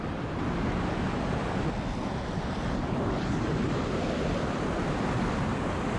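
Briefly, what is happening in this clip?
Steady rush of white water pouring over a low river dam into rapids.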